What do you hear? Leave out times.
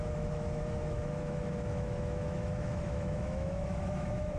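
FPV drone's brushless motors and propellers heard from the onboard camera: a steady whine at two close pitches that drift slightly up and down, over a dense rush of noise.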